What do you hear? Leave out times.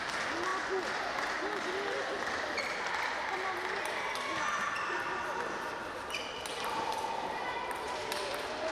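Table tennis ball clicking off the paddles and the table in rallies.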